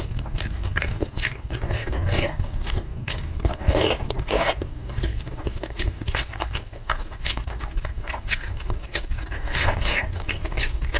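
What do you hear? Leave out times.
Close-miked chewing of bakso urat (beef tendon meatballs) and noodles: a steady run of wet chews with frequent crunchy bites and crackles.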